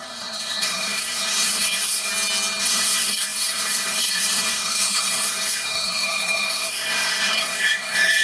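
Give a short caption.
Lathe running with a carbide insert tool cutting a spinning epoxy-resin blank set with ammunition casings: a steady hissing scrape as resin shavings peel off, over the motor's even whine.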